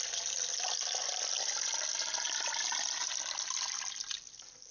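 Cold water pouring steadily into a cooking pot around a lidded glass jar of peaches, stopping about four seconds in.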